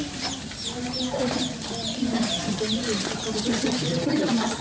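Chickens clucking, with a steady run of short, high, falling peeps throughout, and faint voices murmuring underneath.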